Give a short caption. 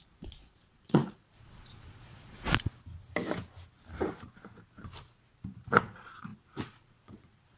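Irregular clicks, taps and short rustling scrapes of handling, with a faint steady low hum underneath.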